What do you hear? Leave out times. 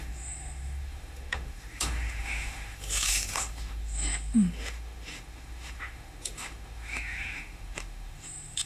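Crunchy chewing of raw bitter melon.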